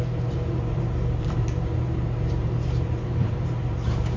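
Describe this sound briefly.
A hardcover children's book handled and opened, its pages turned with a few soft taps and rustles, over a steady low hum.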